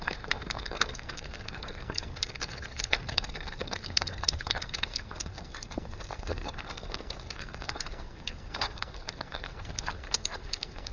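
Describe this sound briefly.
Close-miked eating sounds: wet chewing and lip smacking with many small clicks and crackles as whole spiced chicken is torn apart by hand.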